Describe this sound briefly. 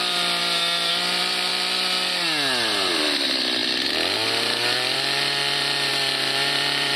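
Two-stroke chainsaw carving into a sassafras stump.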